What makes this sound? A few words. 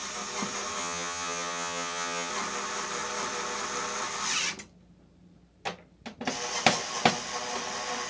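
electric screwdriver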